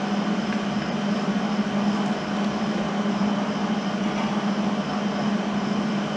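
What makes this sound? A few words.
machine hum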